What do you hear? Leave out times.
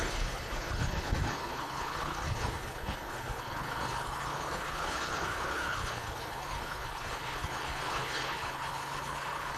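Motor vehicle engine running steadily on the move.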